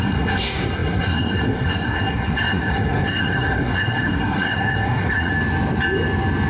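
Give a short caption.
VIA Rail GE P42DC diesel locomotive pulling a passenger train away from the station.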